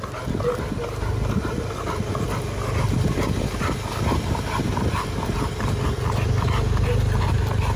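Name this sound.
dog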